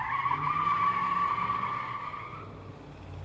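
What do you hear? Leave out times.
Three separate bursts of car tyre squeal and skidding, each starting abruptly as if cut in, with a wavering whine. Under the first burst a low rev rises and falls.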